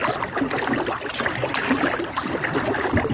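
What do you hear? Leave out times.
Water splashing and trickling against the plastic hull of a Lifetime kayak as it is paddled along a calm river, a dense crackling wash of water close to the microphone.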